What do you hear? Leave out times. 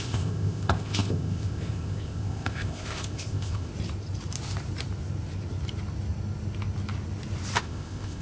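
Hands handling cardboard CD packaging and a printed booklet on crumpled paper: scattered light taps, slides and rustles over a steady low hum, with one louder knock late on.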